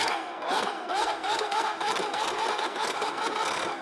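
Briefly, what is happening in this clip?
Ferrari 812's naturally aspirated V12 being revved hard in rapid blips.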